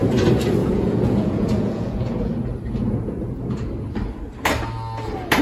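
Honda Odyssey power sliding door running on its motor, a steady hum that slowly fades as the door travels, then two sharp clicks near the end as the freshly cleaned and re-greased latch works.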